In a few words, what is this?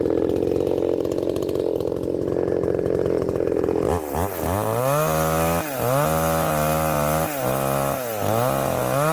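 chainsaw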